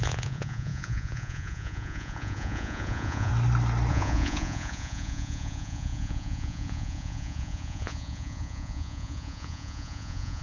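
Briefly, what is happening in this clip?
Porsche 911 flat-six engines running as the cars roll slowly past.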